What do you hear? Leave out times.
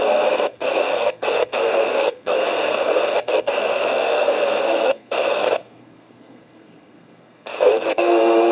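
Static hiss from an amateur radio transceiver's speaker, cutting out abruptly many times and coming back.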